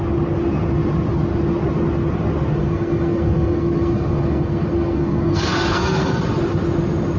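Inside a stationary AM-class electric train: a steady electrical hum from the train's onboard equipment. About five and a half seconds in comes a sudden hiss of released compressed air, lasting about a second.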